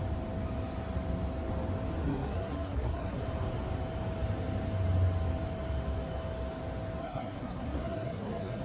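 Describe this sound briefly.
MTR M-train passenger car running noise with a steady whine as the train comes to a stop.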